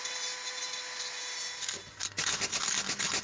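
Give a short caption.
High-speed rotary tool grinding the diecast metal body of a model ambulance: a steady motor whine over the rasp of the bit on metal.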